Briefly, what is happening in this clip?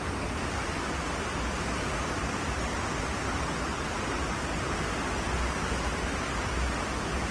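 Ocean surf as a steady, even rush of noise, with no separate waves rising or breaking.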